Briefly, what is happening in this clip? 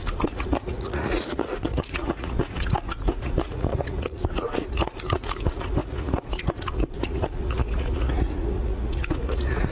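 Close-miked eating of pickled mud snails: dense crackling and clicking as the thin shells are bitten and the meat is sucked out and chewed, with a few short hissing swells.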